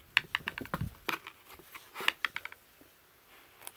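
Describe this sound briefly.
Stiff cardboard pages of a small miniature-golf board book being handled and turned, giving scattered taps, clicks and short rustles.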